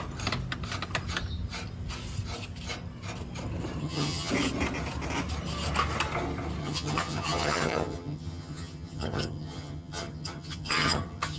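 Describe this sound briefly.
Hand-tool work on metal parts: irregular scraping, rubbing and clicking.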